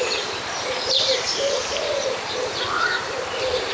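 Pigeon cooing in a steady run of repeated coos, with small birds chirping now and then.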